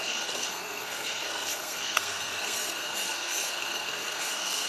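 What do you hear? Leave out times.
Hydraulic pump of a 1:12 scale RC hydraulic excavator running with a steady high-pitched whine as the arm and bucket dig and curl.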